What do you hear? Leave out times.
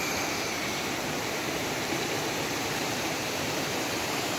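Shallow stream rushing and splashing over rocks in a steady rush of water.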